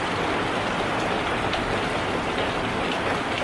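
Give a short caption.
Heavy rain falling steadily on a corrugated metal roof and concrete walls: a constant hiss of dense drops that keeps the same strength throughout.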